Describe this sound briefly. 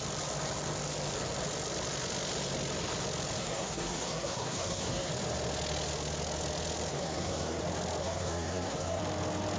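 Bobcat compact track loader's diesel engine running steadily while its brush cutter attachment mows tall weeds and grass.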